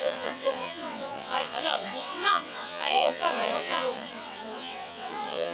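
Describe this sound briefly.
People talking: several voices in ongoing conversational chatter.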